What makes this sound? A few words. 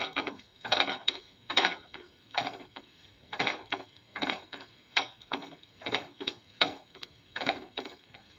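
spatula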